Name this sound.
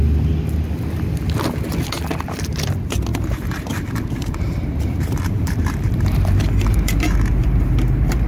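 car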